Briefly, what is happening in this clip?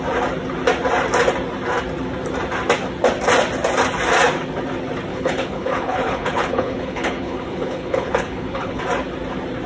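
Steel chain links clinking and sliding on a bare sheet-metal tabletop as the chain is moved and set into shape by hand.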